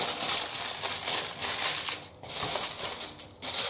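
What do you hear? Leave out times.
Aluminium foil crinkling and crackling as hands fold and scrunch it tightly around a fish, with a few brief pauses between folds.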